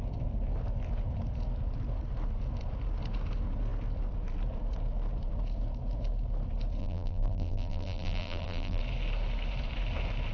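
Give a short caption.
Bicycle riding on a gravel path: a steady low rumble of tyres and wind on the microphone, with frequent small rattles and knocks from the bike over the gravel.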